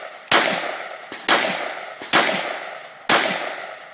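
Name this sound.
rifle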